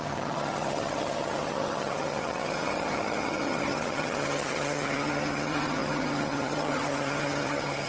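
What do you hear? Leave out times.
Steady machinery hum with several held low tones.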